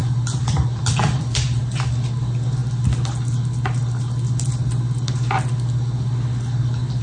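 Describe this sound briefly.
A metal spoon scooping mashed potatoes from a glass bowl and dropping them onto plates, with a few light taps and clinks of the spoon against the glass, over a steady low hum.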